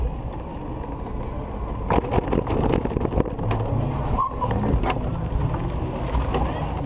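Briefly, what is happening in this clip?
Golf cart driving over pavement, heard from on board: steady rumble and rattle of the moving cart, with a few sharp knocks as it jolts along.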